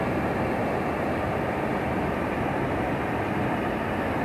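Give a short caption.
Heavy rain falling on a car's windshield and roof, heard from inside the cabin as a steady, dense rush.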